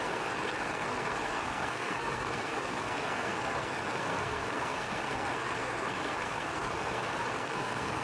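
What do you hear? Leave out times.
Steady driving noise inside a car cabin cruising at about 90 km/h on wet asphalt: tyre hiss and engine running at a constant pace, with no change in speed.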